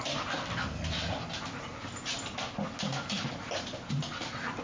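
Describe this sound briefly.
Dogs panting, with frequent short, sharp clicks throughout.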